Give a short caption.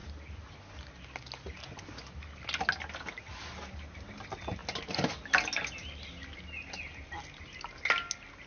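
Raw beef intestine being cut and handled over a steel bowl: liquid dripping and splashing into the bowl.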